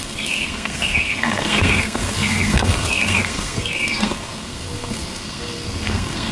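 Bird chirping: a quick run of short high chirps in the first half, over steady outdoor background noise, with a couple of soft knocks.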